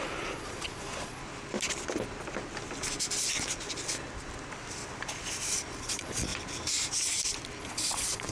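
Light clicks and knocks with short bursts of rustling from a pet rabbit moving about its wire cage, a few sharp ticks standing out among the rustles.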